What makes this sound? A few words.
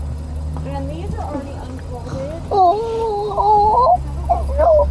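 car interior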